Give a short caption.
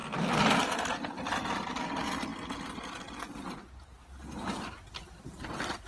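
Small ride-on rail car rolling along 5-inch-gauge portable steel track, its wheels rumbling and clattering on the rails.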